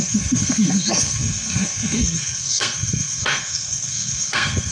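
A wooden stick striking the back of a machete to drive the blade through a marlin's hard backbone: four sharp chopping knocks in the second half, irregularly spaced.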